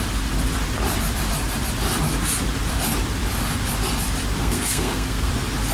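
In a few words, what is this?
pencil writing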